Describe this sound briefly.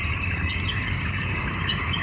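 Nature ambience.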